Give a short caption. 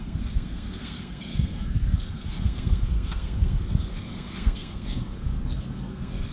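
Small birds chirping and singing over and over, over a steady low noise, with a few short knocks and scrapes as a knife cuts sulphur shelf fungus from willow bark.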